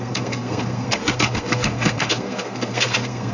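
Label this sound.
chisel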